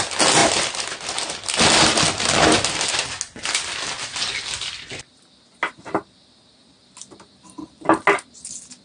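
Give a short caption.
Crinkling and rustling in three stretches.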